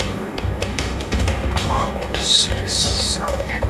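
Typing on a computer keyboard: a run of quick, light keystrokes.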